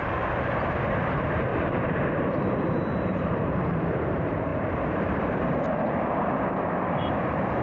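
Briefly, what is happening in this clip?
Boeing 737-800's twin CFM56-7B turbofan engines at takeoff thrust through the takeoff roll, rotation and climb-out.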